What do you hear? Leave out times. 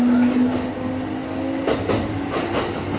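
Kintetsu 1031 series electric train heard from inside the car.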